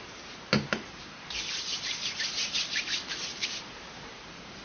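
Two light knocks about a second in, then palms rubbing together in quick, even strokes for about two seconds, spreading a pumped-out hair product between the hands.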